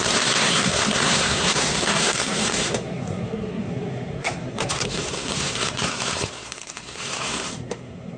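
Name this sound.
welder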